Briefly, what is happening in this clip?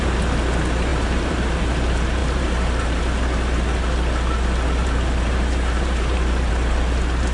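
Steady rain falling on trees and the ground during a thunderstorm, an even hiss that eases slightly over the stretch, with a steady low rumble underneath.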